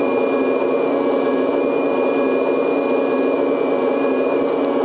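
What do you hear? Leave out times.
Sound module of a hydraulic RC Liebherr R 970 SME excavator playing a steady diesel engine sound while the grapple arm is worked.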